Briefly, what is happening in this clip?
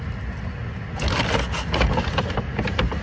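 Crackling rustle of a cardboard McDonald's carton and a paper takeout bag being handled, in two spells.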